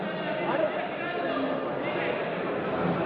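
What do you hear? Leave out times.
Indistinct overlapping voices of people talking in a sports hall, with no single voice standing out.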